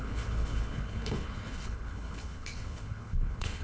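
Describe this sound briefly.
Baseball cards being handled by hand: a stack flipped through and cards snapped against each other, giving a few sharp clicks.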